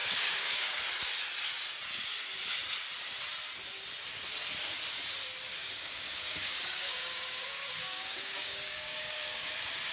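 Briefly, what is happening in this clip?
Steam from a Bulleid Battle of Britain class light pacific's open cylinder drain cocks, a loud steady hiss as the locomotive gets under way.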